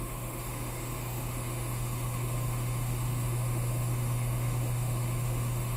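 Steady low hum with a faint hiss from running computer equipment, unchanging throughout.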